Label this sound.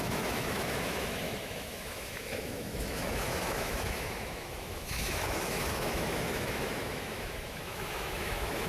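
ocean waves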